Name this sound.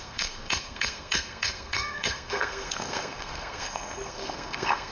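knocking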